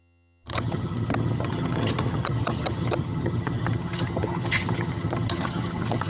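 Jeep Grand Cherokee engine idling through its exhaust: a steady low drone that starts just under a second in, with scattered sharp clicks over it.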